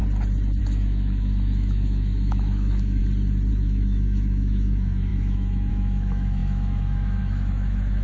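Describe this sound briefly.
Kubota 21 hp tractor's diesel engine running steadily under way.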